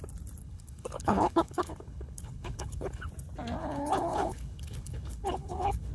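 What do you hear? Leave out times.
Young chickens clucking while they peck at treats.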